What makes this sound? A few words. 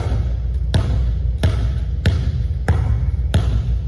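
basketball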